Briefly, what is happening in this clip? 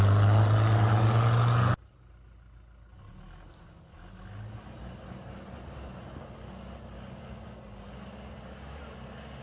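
Toyota Hilux pickup's engine revving hard, its pitch swinging up and down as the truck pushes through deep snow.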